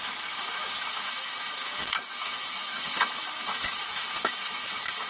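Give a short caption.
Scattered small clicks and rustles of a 3D-printed plastic foot being handled and flexible filament being threaded through its holes, over a low steady hiss.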